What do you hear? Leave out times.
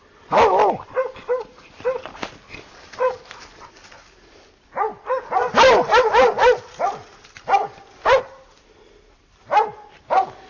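Hunting dog barking repeatedly in the brush, with single barks and quick runs of barks.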